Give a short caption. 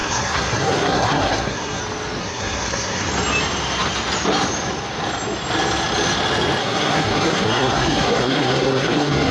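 Alexandria tram cars rolling past on street tracks: a steady rumble of wheels on rail.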